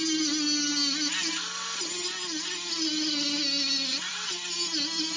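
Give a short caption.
Cordless angle grinder running and grinding through a rusted nut and stud remnant on steel, its pitch dipping and recovering as the disc bites under load.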